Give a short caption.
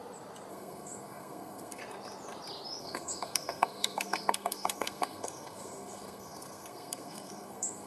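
Blue tit pecking at the wooden entrance hole of a nest box.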